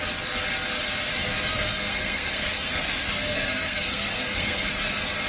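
Steady machinery din of a paper recycling plant: an even, unbroken noise with a few faint steady hums running through it.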